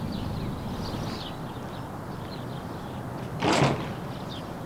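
A dumpster lid slamming shut once, a single sharp bang a little past halfway, over a quiet outdoor background.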